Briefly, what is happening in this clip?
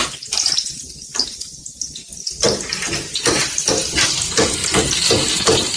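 Chopped onion sizzling and crackling in hot oil in a frying pan, with clicks of a metal spoon against the plate and pan.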